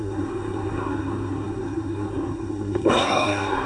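A man's breath through the nose over a beer glass, a breathy rush of about a second coming about three seconds in, set against a quiet room with a steady low hum.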